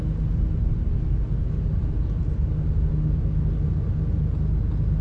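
Engine of a Class C motorhome running steadily at low speed as it backs up, a deep even hum.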